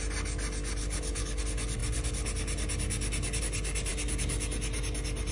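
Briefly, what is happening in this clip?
Colouring on paper: fast, continuous back-and-forth scribbling strokes of a colouring tool rubbing the paper, stopping briefly a few times.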